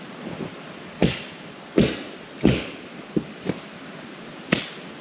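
Hatchet splitting a log into kindling on a wooden chopping stump: three sharp chops less than a second apart, two lighter knocks, then one more sharp chop.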